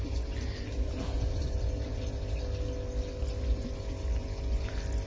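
A small pump running steadily with an even hum and a low rumble beneath.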